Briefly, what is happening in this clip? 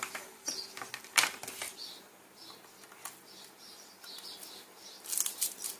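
Handling noises.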